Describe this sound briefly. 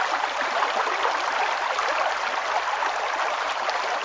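Steady rushing of running water, like a stream, an even hiss-like wash with no change throughout.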